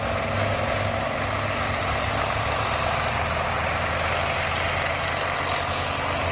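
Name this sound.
tractor engine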